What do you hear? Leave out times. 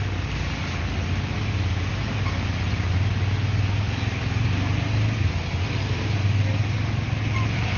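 Small auto-rickshaw engine running steadily at low speed, a constant low hum.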